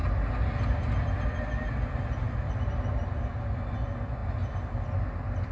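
Diesel locomotive engine running with a steady low rumble as the locomotive moves along the track.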